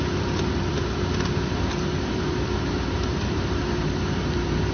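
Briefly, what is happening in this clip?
Steady mechanical hum of shop machinery, with a few faint clicks from a razor knife cutting a boot's old leather sole loose from the welt.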